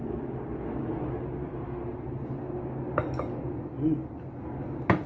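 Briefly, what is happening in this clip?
Chopsticks clicking and scraping against a glass serving bowl as stew is moved into a ceramic bowl.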